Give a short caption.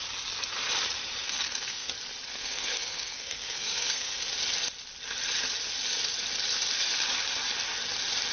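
Beef steak sizzling steadily in hot olive oil in a stainless steel frying pan.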